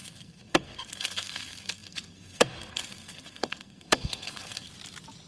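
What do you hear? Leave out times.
Antique bearded axe chopping into a fallen log.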